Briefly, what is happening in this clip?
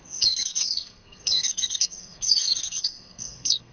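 White-eyes (pleci) calling: rapid high-pitched chirps, short sweeping whistles and fast trills, played as a lure call to draw in wild white-eyes.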